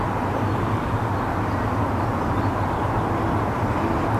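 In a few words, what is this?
outdoor ambience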